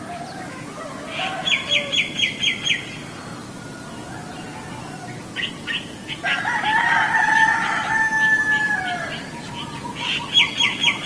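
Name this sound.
rooster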